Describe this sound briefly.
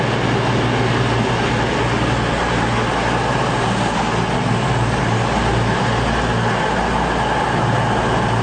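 CrossCountry Voyager diesel multiple unit running alongside the platform.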